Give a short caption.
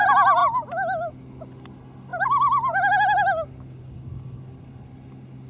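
Common loons calling: loud, repeated wavering notes that rise and fall, in two bouts.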